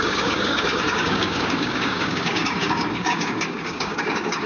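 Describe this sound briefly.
Fiat 640 tractor's diesel engine running steadily as it drives along pulling a trolley.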